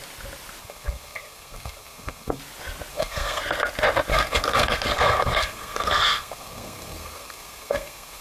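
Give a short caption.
Underwater noise heard through a diving camera: scattered sharp clicks.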